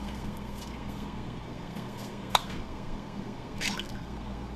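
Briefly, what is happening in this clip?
Liquids poured in several goes into a large stainless steel pot, splashing and gurgling onto the liquid already in it.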